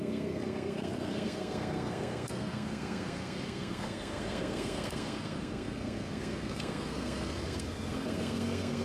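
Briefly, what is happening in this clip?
Road traffic: motorcycles and cars running past on the road, a steady engine drone.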